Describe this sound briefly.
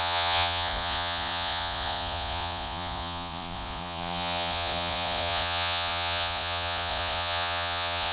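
Uniden PRO401HH handheld CB radio on channel 23 giving a steady hiss of receiver static from its speaker, with no clear station coming through.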